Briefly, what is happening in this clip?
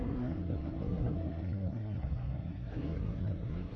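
Off-road motorcycle engine running as the bike rides a dirt trail, heard close from the rider's helmet camera.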